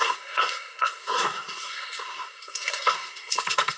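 A slotted spatula scraping and knocking chicken korma out of a non-stick frying pan into a slow cooker's preheated inner pot. There are sharp scrapes about half a second and a second in, and several more near the end. In between, the wet sauce splutters and sizzles faintly on the hot pot.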